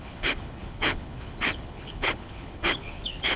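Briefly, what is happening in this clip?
Kapalabhati breathing.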